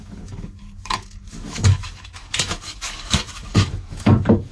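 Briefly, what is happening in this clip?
Plastic cable ties being pulled tight around a wire bundle and trimmed with side cutters: irregular clicks, rattles and a few sharper snaps, over a low steady hum.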